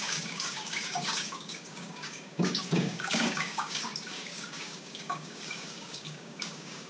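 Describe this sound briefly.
Water splashing in a stainless steel kitchen sink as a wooden cutting board is scrubbed with a sponge and rinsed.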